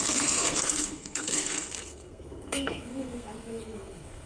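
Metal spatula stirring river snails in their shells in a steel wok: a dense clatter of shells clinking against each other and the pan, which stops about two seconds in, followed by a single clink a little later.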